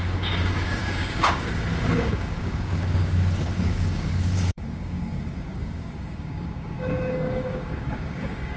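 Steady low background hum of indoor mall ambience, with one sharp click about one and a half seconds in. The sound drops out for an instant near the middle and returns quieter.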